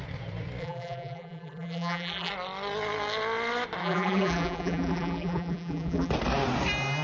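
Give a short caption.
Rally cars' engines revving hard as they pass on a tarmac special stage, the pitch climbing and dropping again and again with each gear change and lift.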